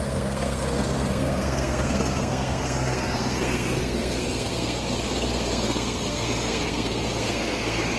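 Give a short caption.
Light helicopter running on the ground with its turbine and rotor turning: a steady high whine over a low rotor hum.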